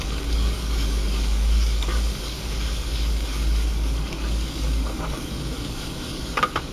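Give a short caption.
Sliced kabanos sausage sizzling as it fries in a Trangia frying pan on a portable gas stove, a steady hiss.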